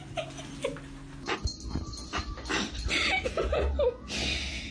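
A dog whimpering in short, pitched whines: a few spaced ones, then a quicker run of them a little past the middle.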